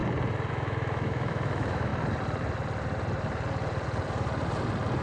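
A vehicle engine running steadily on the move, a low even rumble with a fast regular pulse, with wind and road noise over it.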